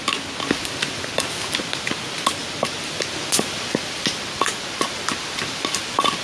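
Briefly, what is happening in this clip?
Pestle pounding a wet red paste in a clay mortar.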